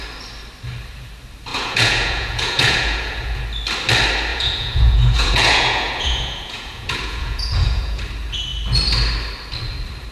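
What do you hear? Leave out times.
A squash rally.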